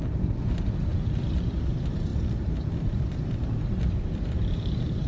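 Steady low rumble of a vehicle driving along a busy street: engine and road noise.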